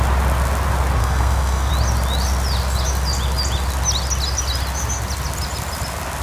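A songbird sings a quick twittering phrase over a steady low outdoor rumble that slowly fades; a single sharp click comes just after the start.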